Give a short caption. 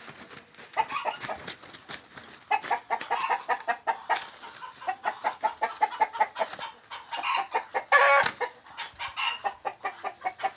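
Chicken clucking in repeated runs of rapid short notes, with a few sharp thumps from a gamecock scuffling with a Muscovy duck.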